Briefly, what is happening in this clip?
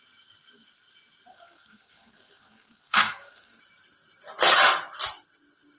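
Several sharp clinks and knocks of a spoon against a bowl and a nonstick frying pan.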